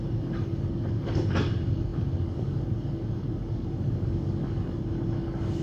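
Automatic car wash tunnel running, heard muffled through the closed car: a steady low rumble with a constant hum. There are a couple of short knocks or splashes about a second in.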